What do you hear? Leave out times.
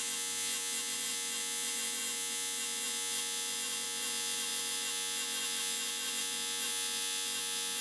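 AC TIG welding arc on aluminum, buzzing steadily.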